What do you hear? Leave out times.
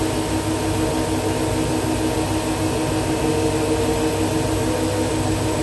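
Laser cutter running as it cuts a sheet.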